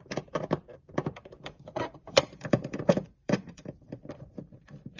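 Phillips screwdriver unscrewing the screws of a plastic battery cover on an automatic pet feeder, making a quick, irregular run of clicks and taps.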